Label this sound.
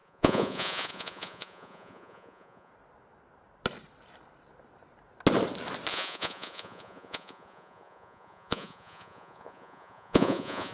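roman candle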